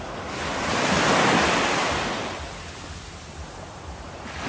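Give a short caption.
Small ocean waves breaking on a sandy beach and washing up the shore.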